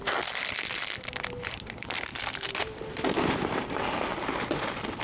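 Clear plastic bags crinkling as a bagged paracord bracelet is handled and set down among other bagged gear. The crinkling is dense, with sharp snaps, for the first three seconds or so, then eases to a fainter rustle.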